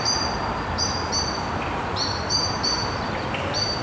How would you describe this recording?
a bird chirping away in one of the trees in a small garden behind the church of st. martin.